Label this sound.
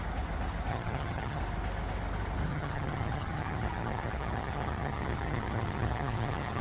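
truck engine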